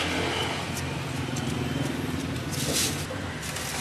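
Street traffic: a motor vehicle's engine running close by with a steady low hum, and a brief rasping sound about three seconds in.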